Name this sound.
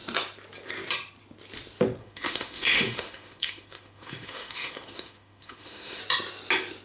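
cutlery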